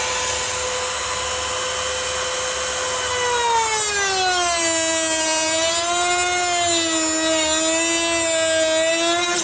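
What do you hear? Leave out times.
Dremel rotary tool with a cut-off wheel whining at high speed while cutting PVC pipe.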